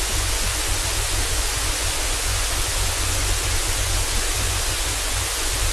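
Loud, steady hiss of static with a low electrical hum underneath, unchanging throughout.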